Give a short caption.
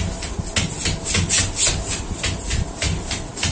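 A young child's rapid, forceful breaths in a pranayama breathing exercise.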